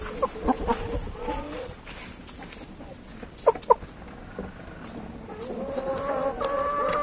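Domestic hen settled on a straw nest before laying, making low drawn-out clucks, with two short sharp calls about three and a half seconds in. The sound cuts off abruptly near the end.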